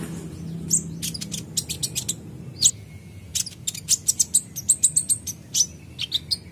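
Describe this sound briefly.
Male kolibri ninja sunbird singing.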